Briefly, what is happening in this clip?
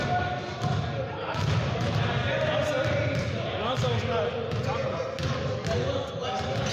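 A basketball being dribbled and bouncing on a gym floor during play, with indistinct players' voices, all echoing in a large hall.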